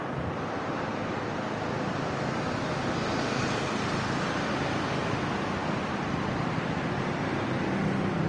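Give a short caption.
Riding noise from an action camera on a moving bicycle: wind rumbling on the microphone over the steady sound of road traffic, with motor vehicles passing.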